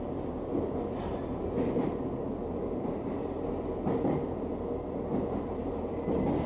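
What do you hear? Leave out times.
JR Hokkaido H100 electric-diesel railcar running, heard inside the cabin over the powered bogie: a steady drone from the diesel engine and traction motors, with the rumble of wheels on rail.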